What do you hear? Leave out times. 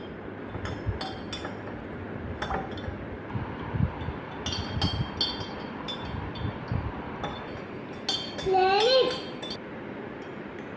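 A spoon stirring water in a small glass jar, clinking against the glass in irregular light taps.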